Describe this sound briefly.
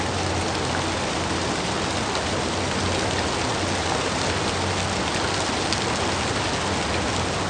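Light rain falling: a steady hiss with a few faint scattered drop ticks.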